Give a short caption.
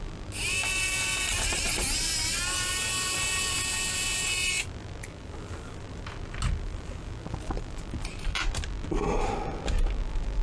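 Cordless electric precision screwdriver running with a high whine as it backs out the screws holding in a laptop battery.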